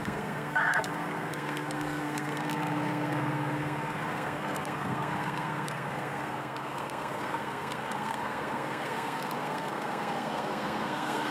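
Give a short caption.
Three EMD SD75I diesel locomotives droning steadily under power as a freight train approaches.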